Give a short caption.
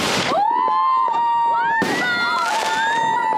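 Whistling fireworks.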